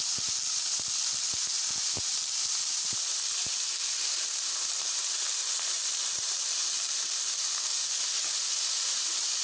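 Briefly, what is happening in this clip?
Cauliflower florets and potato sticks frying in hot oil in a wok: a loud, steady sizzling hiss.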